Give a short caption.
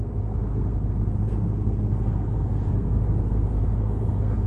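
Excursion boat's engine running steadily, a low even drone heard on board.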